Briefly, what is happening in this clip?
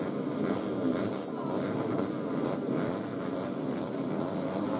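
Several four-stroke 130 cc underbone racing motorcycles running together on a starting grid, their engine revs rising and falling as riders blip the throttles, with a voice mixed in.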